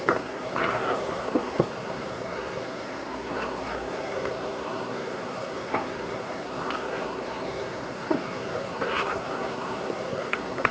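Hands scooping and pressing raw ground-meat meatloaf mixture into metal loaf pans: scattered soft squelches and a few light clicks, over a steady hum from a machine in the room.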